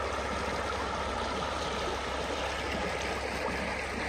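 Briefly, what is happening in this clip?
A shallow stream flowing over a stony bed, a steady rush and burble of water over rocks and riffles.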